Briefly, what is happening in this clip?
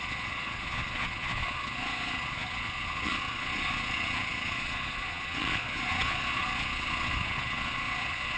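Dirt bike engine running under way on a rocky trail, heard from on board, with the steady noise of the ride.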